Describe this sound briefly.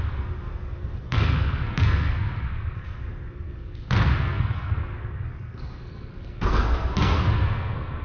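Basketball bouncing on a court.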